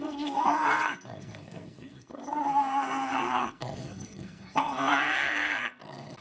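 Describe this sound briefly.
Small black dog growling in play while being rubbed and wrestled on its back.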